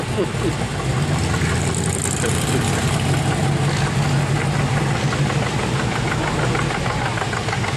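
Tractor engine running steadily with a low, even rumble.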